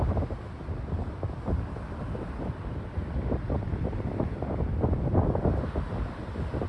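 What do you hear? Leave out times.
Strong wind buffeting the microphone in gusts over the rush of small waves breaking on the beach.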